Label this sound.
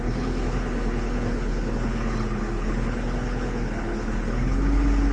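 tractor engine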